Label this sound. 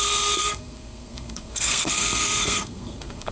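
electric screwdriver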